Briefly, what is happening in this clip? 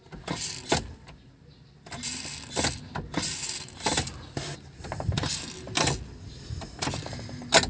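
Irregular metallic clinks and knocks of hand tools working on the brake master cylinder's fittings, with small rattles and handling noise in between.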